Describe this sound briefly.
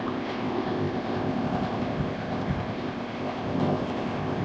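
Storm wind and waves breaking against a rock dike: a steady, loud rush of noise with no let-up.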